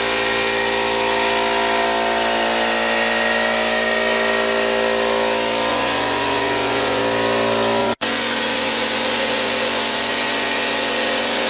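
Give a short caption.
Drywall texture hopper gun spraying thin texture onto a ceiling.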